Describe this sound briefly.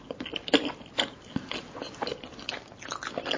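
A person chewing and biting a soft, syrup-soaked gulab jamun, with a steady run of small wet mouth clicks and chewing noises.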